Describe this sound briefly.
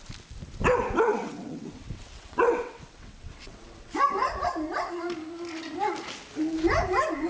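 Caucasian Shepherd dogs barking.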